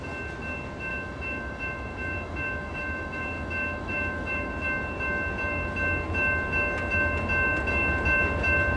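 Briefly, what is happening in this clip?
Railroad grade-crossing warning bell ringing steadily over the low rumble of a departing freight train.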